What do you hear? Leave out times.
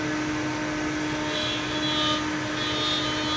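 CNC router spindle running at 18,000 RPM with a steady whine.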